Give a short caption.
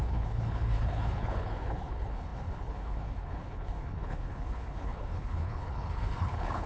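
City traffic noise: a steady rumble of road vehicles.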